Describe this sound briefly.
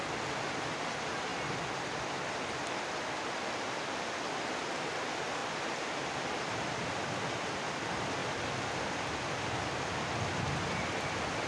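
A steady, even rushing hiss that holds the same level throughout, with no distinct events or tones in it.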